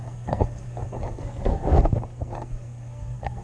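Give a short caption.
Steady low hum.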